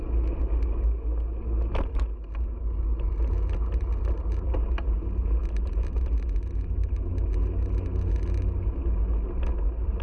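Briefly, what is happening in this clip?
Steady rumble of wind buffeting a bicycle-mounted GoPro's microphone while riding, mixed with road noise and rattle from the tyres rolling over pavement. Sharp knocks now and then as the bike goes over bumps.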